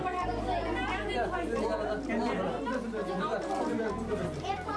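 Many people talking at once in a room, with overlapping adult and children's voices, over a steady low hum.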